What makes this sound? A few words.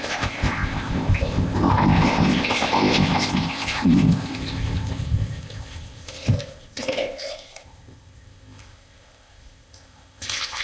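toilet flush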